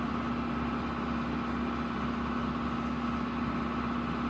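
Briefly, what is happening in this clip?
Tractor engine running steadily as it drives.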